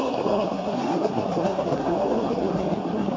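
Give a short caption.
Union Pacific manifest freight train rolling past, with a steady, continuous noise of steel wheels running on the rails.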